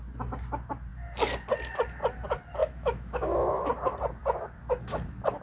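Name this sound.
chicken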